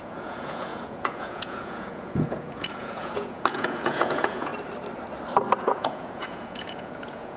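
Metal clicks and clinks of an adjustable wrench working the bolt-on spools off an automatic transmission's torque converter, coming in scattered knocks and short clusters. A steady background noise runs underneath.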